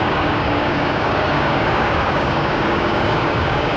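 Jet airliner engines running at low power while the aircraft taxi: a steady rushing noise with a faint, even whine.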